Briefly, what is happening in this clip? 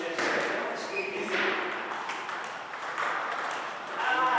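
A table tennis ball clicking now and then off paddles and the table, amid men's voices talking.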